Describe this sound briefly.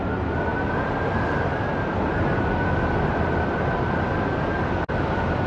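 Strong wind of about 80 km/h blowing hard, a heavy rushing roar with a steady high whistle that wavers slightly in pitch.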